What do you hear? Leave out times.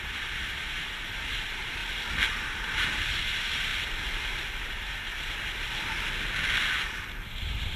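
Wind rushing over the microphone of a paraglider pilot's camera in flight.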